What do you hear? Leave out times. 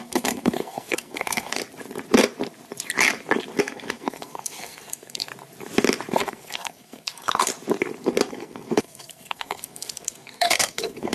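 Close-up bites and chewing of a chocolate-shelled ice cream bar on a stick: the hard chocolate coating cracks in sharp, irregular snaps, with softer chewing in between.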